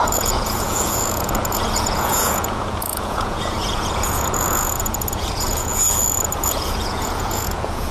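Spinning reel being cranked to retrieve a lure: a thin mechanical whir from the reel that comes and goes as the handle turns, over a steady low rumble.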